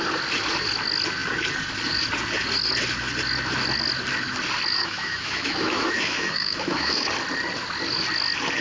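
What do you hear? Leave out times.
A chorus of frogs calling.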